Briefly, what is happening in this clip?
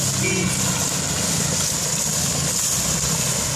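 Engine of an off-road SUV running at low revs as it fords a shallow river, with water splashing and hissing around its wheels.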